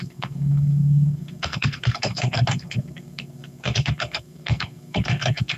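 Typing on a computer keyboard in three quick bursts of keystrokes, with a short low hum about a second in.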